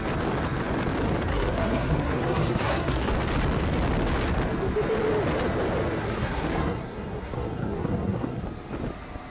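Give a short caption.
Moped engine running in town traffic.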